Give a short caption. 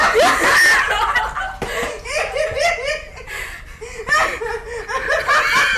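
A woman laughing uncontrollably in long fits, with others laughing along.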